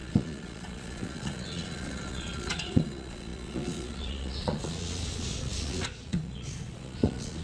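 Wooden rolling pin rolling out a disc of wheat-flour dough on a rolling board, with scattered sharp knocks of wood on the board. A steady low hum runs underneath.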